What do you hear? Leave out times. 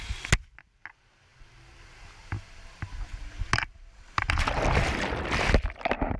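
Ride down an enclosed plastic water slide.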